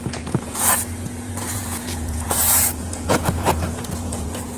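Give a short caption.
HP DesignJet T2300's built-in scanner pulling a large-format drawing through, with a steady hum.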